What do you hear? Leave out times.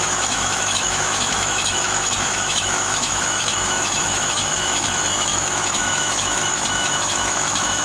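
CNC stone-engraving machine running as its head scans back and forth over a granite slab: a steady mechanical noise with a high whine and fine rapid ticking.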